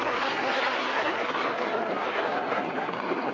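Loud, steady rushing noise of a Mitsubishi being driven over sand, dominated by wind buffeting the microphone.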